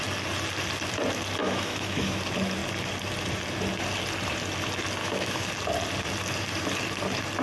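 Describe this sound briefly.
Sliced onion, garlic and ginger sizzling in hot oil in a frying pan, with scattered sharp pops and clicks.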